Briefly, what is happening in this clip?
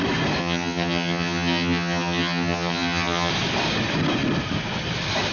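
Regional passenger train, hauled by a Trenitalia electric locomotive, rolling past on the near track: steady wheel and rail noise with clickety-clack over the joints.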